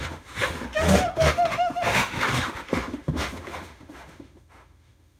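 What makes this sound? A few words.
dog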